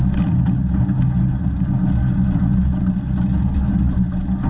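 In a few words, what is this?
steam locomotive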